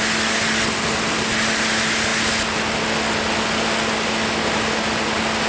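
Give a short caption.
Steady rush of air over the microphone in flight.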